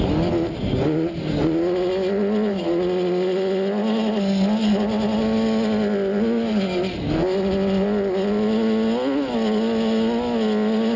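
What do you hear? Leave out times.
Kawasaki ZX-10R inline-four motorcycle engine in a sand-rail buggy, revving hard under load: the pitch climbs and drops back again and again as the driver accelerates, shifts and lifts off.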